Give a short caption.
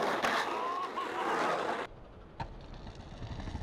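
Skateboard slamming down and its wheels rolling on shingles and concrete: a series of sharp board impacts from repeated roof drop-in attempts and landings, with rolling noise between.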